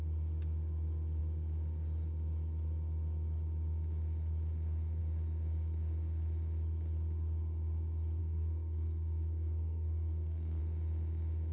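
Airbus A320neo cabin noise during taxi: the engines at idle make a steady, loud low rumble with a few steady hum tones above it, heard from inside the cabin.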